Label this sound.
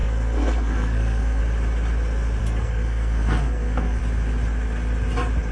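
excavator engine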